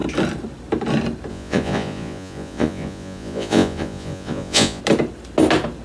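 Manual hand-crank can opener being turned around a metal can, its gears clicking and scraping in short, uneven strokes, about one or two a second, with the louder strokes in the second half.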